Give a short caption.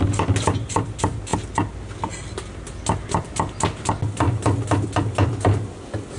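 Cleaver chopping leafy green vegetables on a thick wooden chopping block.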